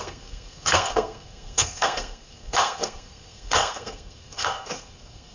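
Kitchen knife slicing a cucumber on a cutting board: six sharp knocks about a second apart as the blade goes through and strikes the board.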